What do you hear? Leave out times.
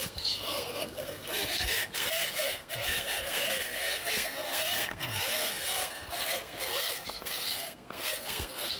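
1/8-scale RC rock crawler's drivetrain whirring in fits and starts as its tyres grind and scrape over rock, with many small clicks and crunches.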